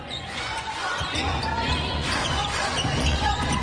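A basketball being dribbled on a hardwood court, with players' and coaches' voices calling out in a large, almost empty hall, and short squeaky tones over a steady low background.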